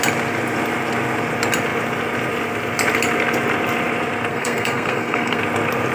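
A few light clinks of a metal ladle and bowl against a kadai of chicken chili, over a faint steady hiss from the pan, as a cornflour slurry is poured in and stirred.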